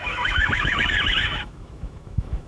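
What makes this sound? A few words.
fishing reel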